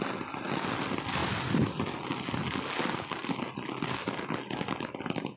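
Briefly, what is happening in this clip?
Heavy torrential rain pouring down as a steady hiss, with many close drops ticking and splattering, including water dripping off an awning overhead.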